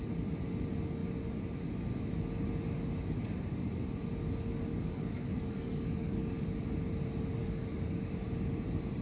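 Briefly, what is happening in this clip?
Airbus A320-200 cabin noise on final approach, heard from a window seat over the wing: a steady engine and airflow rumble with a constant hum running through it and no change in level.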